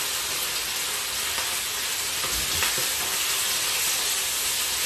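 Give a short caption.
Spinach sautéing in oil in a hot pan: a steady sizzle, with a few light taps of the utensil as it is stirred.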